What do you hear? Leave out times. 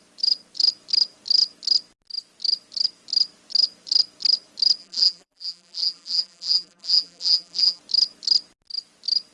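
Insect chirping.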